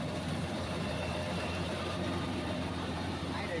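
Tracked rice combine harvester running while it cuts and threshes rice: a steady, loud engine and machinery drone.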